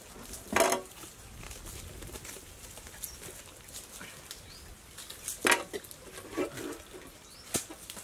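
Watermelons being cut with knives and handled on steel platters: scattered short crunches and knocks, the loudest about half a second in and just before five and a half seconds in.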